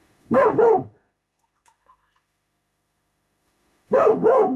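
A dog barks in two quick double barks about three and a half seconds apart. The second pair trails off into a low drawn-out sound.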